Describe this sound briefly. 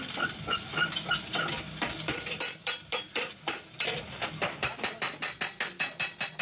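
Metal tools striking a steel Hino truck cab door hinge.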